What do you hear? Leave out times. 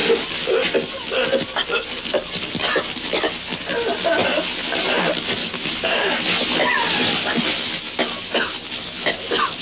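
Two men coughing and choking over and over in thick smoke, with short strained vocal gasps between the coughs.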